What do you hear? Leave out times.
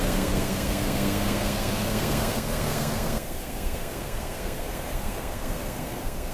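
Loud, steady noise of wind and surf, with wind buffeting the microphone.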